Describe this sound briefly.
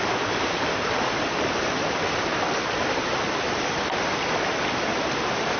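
Creek water rushing in a steady, even hiss.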